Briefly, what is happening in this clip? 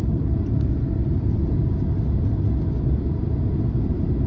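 Steady low rumble of a Boeing 767-300's cabin on final approach, the engines and airflow heard from a window seat.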